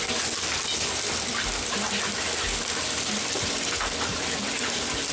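Ribeye steak sizzling on a hot charcoal grill grate: a steady crackling hiss with scattered small pops.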